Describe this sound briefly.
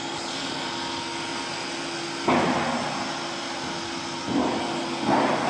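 Animal feed pellet extruder, driven by an electric motor, running steadily with a constant hum and a held low tone.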